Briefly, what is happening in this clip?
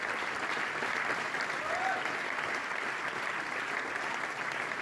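Audience applauding steadily.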